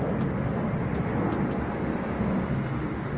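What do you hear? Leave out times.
Steady noise of wind on the microphone and distant city traffic, with faint pigeon sounds over it.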